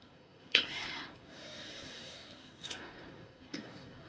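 Metal fork and spoon clinking against a ceramic bowl of noodle soup, with one sharp clink under a second in and a few lighter clicks later, between soft breathy noise.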